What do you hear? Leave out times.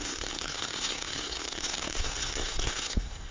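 MIG welding arc from a Fronius power source running 1 mm solid wire on a steel pipe root pass: a steady hissing sizzle with fine crackle.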